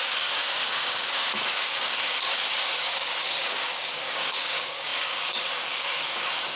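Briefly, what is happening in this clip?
Chow mein noodles stir-frying in a hot wok just after the soy sauce has gone in: a loud, steady sizzle that starts as the sauce hits the pan.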